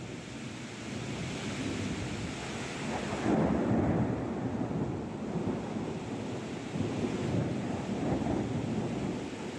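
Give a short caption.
Heavy rain pouring steadily.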